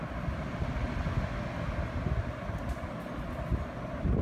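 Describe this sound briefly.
A steady low mechanical hum, like a fan or air conditioner running.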